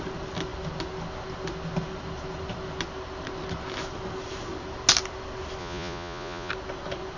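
Small scattered clicks and taps of a screwdriver and screws as the screws holding a resin printer's back panel are removed, with one sharper click about four and a half seconds in, over a steady hum.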